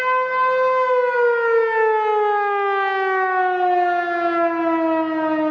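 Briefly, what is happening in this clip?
American Signal T-128 rotating electromechanical siren sounding.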